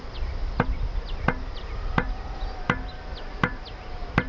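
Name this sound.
hoe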